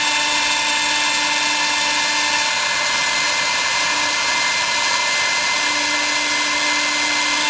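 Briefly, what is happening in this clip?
CNC milling machine's spindle driving a small end mill through aluminium: a steady machining noise with several steady whining tones that drop out and come back as the cut moves.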